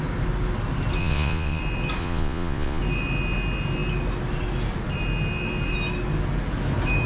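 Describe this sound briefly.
Airport SkyTrain people mover running with a steady low rumble.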